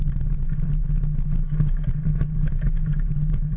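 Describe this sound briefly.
Ride noise from a camera fixed to a mountain bike's handlebar as it rolls downhill over dirt and gravel: a steady low rumble of wind and vibration, with a constant scatter of small knocks and rattles from the bike going over the rough ground.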